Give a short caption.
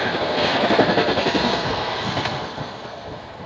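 Coaches of an express train running past at speed: a loud rushing rolling noise with wheels clattering over the rail joints, surging and easing as the coaches go by.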